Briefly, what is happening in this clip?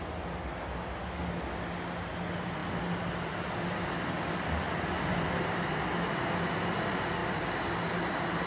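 A metro train pulls into the station and rushes past close by, its rumble and wheel noise growing louder as the cars go past.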